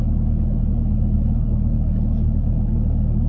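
Steady low hum of a car idling, heard from inside the parked car's cabin.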